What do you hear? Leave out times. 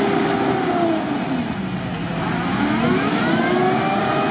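Mitsubishi L200 pickup's engine revving under load as it churns through deep muddy water.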